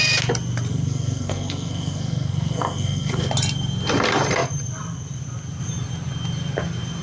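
Cordless impact wrench loosening cylinder-head bolts, running in short bursts: a half-second whirring run at the start and another brief burst about three and a half seconds in, with a few faint clicks of metal parts in between.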